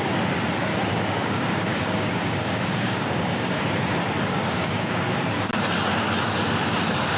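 Steady background noise, a low rumble with hiss and no clear single source, stepping louder about five and a half seconds in.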